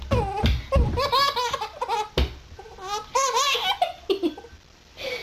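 Baby laughing in a run of repeated high-pitched bursts, with a short pause near the end before one more laugh.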